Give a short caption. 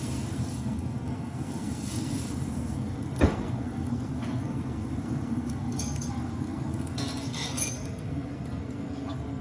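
Metal spatulas scraping and clinking on a flat iron teppan griddle.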